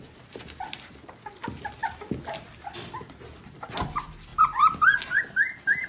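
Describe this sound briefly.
Three-week-old Border Collie puppies squeaking and whining in quick runs of short high calls while they jostle to nurse from their mother.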